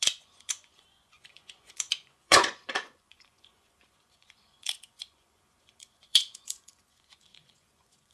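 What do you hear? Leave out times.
King crab leg and crawfish shells being cracked, snipped with kitchen scissors and pulled apart by hand, with chewing in between.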